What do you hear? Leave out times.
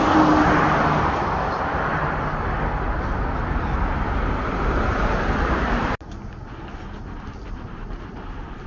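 Street traffic: a steady rumble of cars and tyres on a city road.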